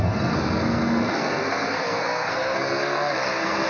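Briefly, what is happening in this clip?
Two drag-race cars launching side by side and accelerating hard down the strip, their engines loud and rising in pitch as they pull away.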